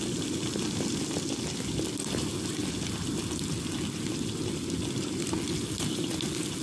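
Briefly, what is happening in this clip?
Eggs frying in a pan over a butane/propane canister camping stove: a steady low rush from the burner and pan, with faint sizzling and a few sharp pops scattered through.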